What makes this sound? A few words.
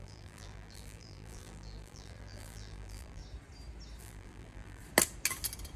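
bird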